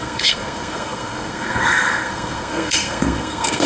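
A few sharp clicks and knocks from a jar being handled while cooking fat is poured from it into a nonstick frying pan, the loudest knock near the end. A brief soft noisy sound comes about halfway through.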